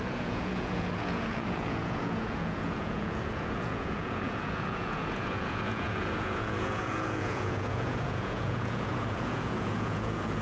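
Road traffic: vehicle engines running steadily close by, with one vehicle passing and the traffic noise swelling, then easing, about two-thirds of the way through.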